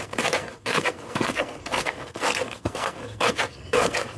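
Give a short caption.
A mason's trowel stirring dry sifted sand and cement in a bucket.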